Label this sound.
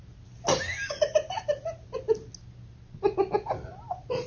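laughter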